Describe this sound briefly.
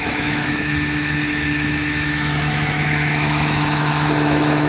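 1956 Gale Buccaneer 12 hp two-cylinder two-stroke outboard running under way at a steady speed.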